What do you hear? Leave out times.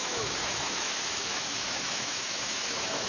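Waterfall pouring down a rock face and crashing onto rocks and into a pool.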